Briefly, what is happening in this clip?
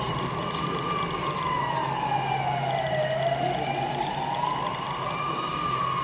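A siren wailing.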